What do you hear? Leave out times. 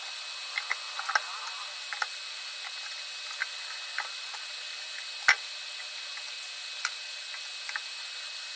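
Crabs simmering in a covered wok.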